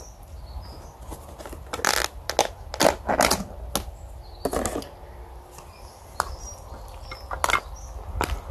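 Sharp clicks and knocks, several between about two and three and a half seconds in and a few more near the end, from a plastic food tub being handled and pasta salad being spooned out of it onto metal plates.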